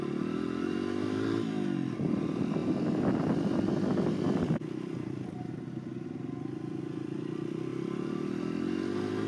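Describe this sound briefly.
Dirt bike engine heard from the rider's seat while riding, its pitch climbing and dropping again and again as the throttle is worked.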